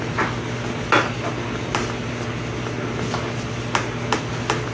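Handling noise from a can of metal polish and a polishing rag: one sharp click about a second in, then a few lighter ticks and taps, over a steady low hum.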